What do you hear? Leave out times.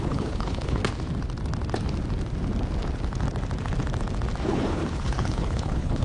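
Wind buffeting the camera's microphone in a steady, loud low rumble, from the airflow of a parachutist descending under canopy.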